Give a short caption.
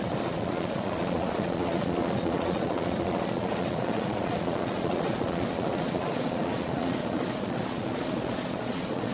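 Zangs 117 Schiffli embroidery machine running on a newly installed Indian-made servo drive: a loud, steady mechanical clatter.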